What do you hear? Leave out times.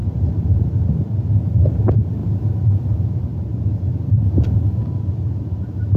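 Low steady rumble inside a car cabin, with a few faint clicks scattered through it.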